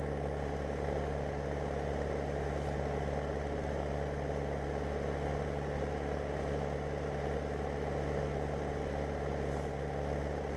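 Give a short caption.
Zetor 10145 tractor's four-cylinder diesel engine running steadily at road speed while pulling a loaded slurry tanker, an even drone with no change in revs.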